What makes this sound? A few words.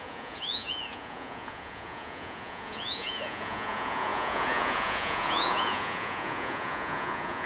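bird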